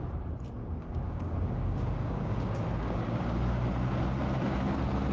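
1981 Lakewood P-223 20-inch box fan switched from low to medium: the rotary speed switch clicks once just after the start, then the rush of air and motor hum grow steadily louder as the blade speeds up.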